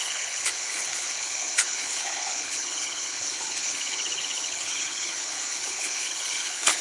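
Night insect chorus of crickets chirring: a steady high hum, with a pulsed trill that comes and goes. A few short clicks sound over it, the loudest near the end.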